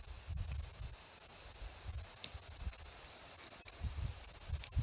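A chorus of insects with a steady, unbroken high-pitched drone, over a low rumble of wind on the microphone.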